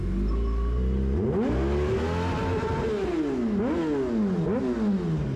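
Sport motorcycle engine idling, then revved. About a second and a half in the revs rise and hold briefly before falling away. Two quick throttle blips follow near the middle, then the engine settles back toward idle.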